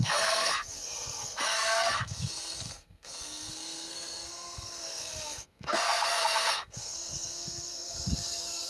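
Electric motors of a radio-controlled model excavator whining in several short bursts as the boom and dozer blade move, with a lower steady hum between the bursts.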